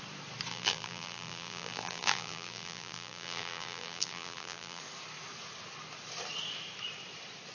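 Outdoor ambience with a steady low hum and a few scattered sharp clicks and taps, the sharpest about halfway through. A brief faint high chirp comes near the end.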